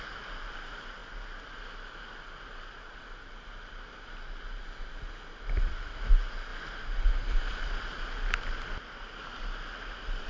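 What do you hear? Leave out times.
Whitewater rapids rushing around a kayak as it runs them, the noise rising and falling in surges, with low thumps and a few sharp clicks.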